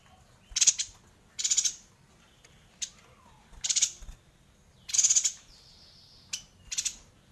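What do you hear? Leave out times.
Caged yuhina calling.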